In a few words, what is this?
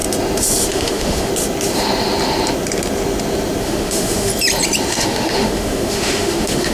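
stylus handling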